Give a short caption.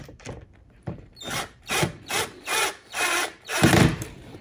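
Cordless drill run in a string of about five short bursts into the edge of a plastic hubcap, the last burst the loudest.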